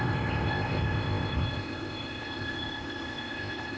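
Electric motor of an IKEA IDÅSEN adjustable standing desk lowering the desktop, a steady whine. A lower hum under it drops away after about two seconds.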